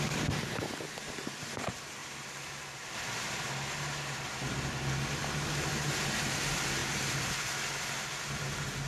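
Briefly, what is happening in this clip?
Car engine running at low speed, heard from inside the cabin, with a steady hiss of tyres moving through water on a flooded street.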